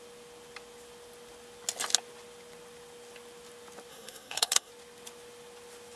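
Fabric and gathered lace trim being handled, with two short rustles about one and a half and four seconds in and a few faint ticks, over a faint steady hum.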